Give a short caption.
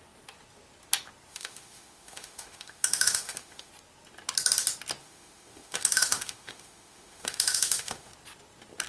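The clockwork motor of a Bing for Bassett-Lowke LNWR George the Fifth tinplate locomotive being wound with its key.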